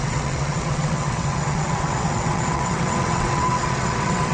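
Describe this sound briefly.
Steady hum inside a car's cabin from the running engine and its ventilation fan.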